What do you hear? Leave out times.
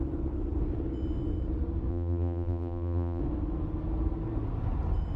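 Car engine and road rumble heard from inside the cabin while driving.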